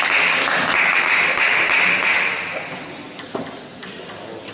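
Scattered hand clapping from spectators after a table tennis rally, fading out after about two and a half seconds. A single light tap of a table tennis ball follows a little past halfway.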